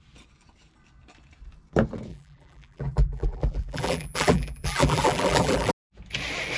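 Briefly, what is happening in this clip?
Cordless drill driving a large hole saw down through a van floor. It starts with a few knocks.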